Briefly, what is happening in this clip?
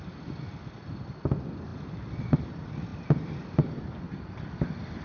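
Distant aerial firework shells bursting.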